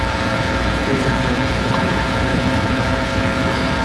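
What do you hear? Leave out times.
Steady hum of an ice rink's room tone: a low rumble with several constant tones over it.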